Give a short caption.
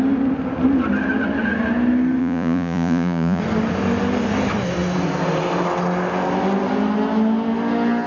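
Drag-strip car engines.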